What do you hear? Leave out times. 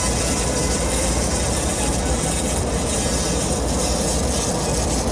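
GC Laser Systems handheld laser cleaner ablating a black coating off granite: a steady hiss from the laser pulses striking the stone over a low, even hum from the machine.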